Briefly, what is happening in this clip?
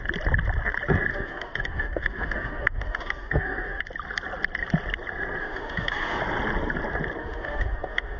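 Underwater noise picked up by a camera in a waterproof housing.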